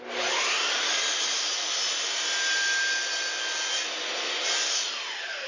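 Compound miter saw starting with a rising whine, running at full speed as its blade cuts through a piece of crown molding, then winding down with a falling whine after the trigger is released near the end.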